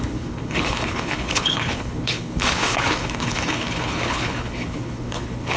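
Rummaging: rustling and crinkling as toiletry bottles are picked out of a shopping bag, with a few light clicks and knocks, the sharpest about two seconds in.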